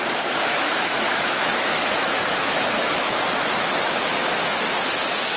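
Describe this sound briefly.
Waterfall rushing steadily, the loud, even roar of water falling in a ravine.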